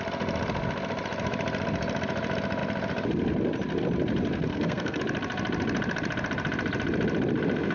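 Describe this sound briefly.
Single-cylinder diesel engine of a two-wheel walking tractor running steadily under load, its cage wheels churning through a flooded rice paddy.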